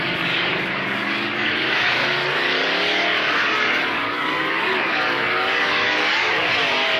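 Two Super Stock drag cars' V8 engines at full throttle, racing side by side down the strip. The engine pitch climbs and drops back several times as the cars go up through the gears.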